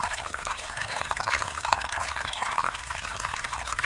Bonya Residence Ghana - Little Stream in Bonya residence Ghana.
Little Stream in Bonya residence Ghana.
Date: 09.04.2022. Time: 8am. Temperature: 32°C.
subtle human and bird activity.
Format: AB.
Recording Gear: Zoom F4, RODE M5 MP.
Field and Monitoring Gear: Beyerdynamic DT 770 PRO and DT 1990 PRO.
Best listening with headphones for spatial immersion.